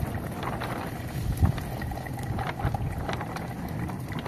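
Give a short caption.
Hot tea trickling steadily from a small metal teapot into a glass.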